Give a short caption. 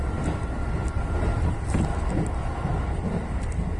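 Electric commuter train running at speed, heard from inside the front cab: a steady rolling rumble from wheels on rail, with a few short clicks.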